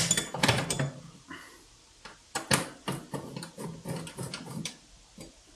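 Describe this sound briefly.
Small bolts being screwed into a trolley's metal wrap bracket with an Allen key: irregular bunches of light clicks and taps as the key and bolts knock against the bracket.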